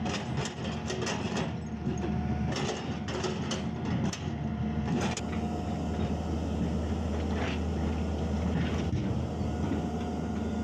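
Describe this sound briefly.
Hyundai 215LC crawler excavator's diesel engine running steadily under load while its bucket digs into a heap of broken rock, with rock knocking and clattering against the steel bucket.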